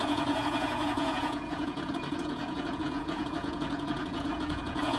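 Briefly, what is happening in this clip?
A motor or engine running steadily.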